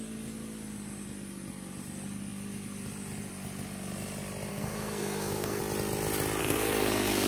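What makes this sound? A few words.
brush cutter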